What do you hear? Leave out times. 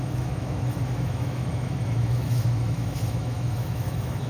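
Steady low machine hum in a working bakery.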